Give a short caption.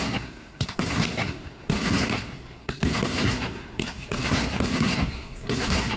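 Aerial firework shells bursting in rapid succession.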